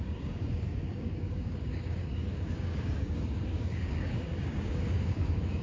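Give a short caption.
Intermodal freight wagons loaded with containers rolling past on the rails: a loud, steady rumble of wheels on track.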